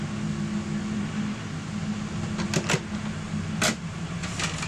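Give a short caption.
A steady low machine hum with a hiss runs throughout.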